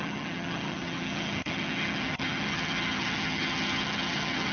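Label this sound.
generator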